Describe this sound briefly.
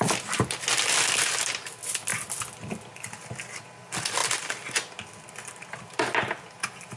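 Frozen seasoning cubes being pushed out of a silicone-bottomed ice tray and dropped into a zip-top plastic freezer bag: crinkling plastic in a few stretches, with scattered sharp clicks and knocks.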